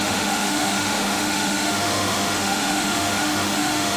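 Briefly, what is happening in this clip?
Echo PB-580T backpack leaf blower's 58.2 cc two-stroke engine warming up just after a cold start: idling.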